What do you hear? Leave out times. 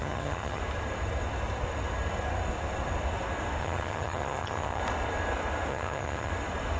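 Airbus A300 freighter's twin turbofan engines running at taxi power: a steady jet whine over a continuous low rumble.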